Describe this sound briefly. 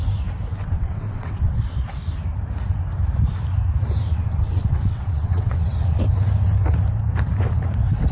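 Wind buffeting the microphone in a steady low rumble.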